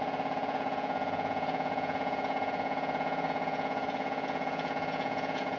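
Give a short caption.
A motor running steadily at constant speed, with a steady high whine over a lower hum and no change in pitch.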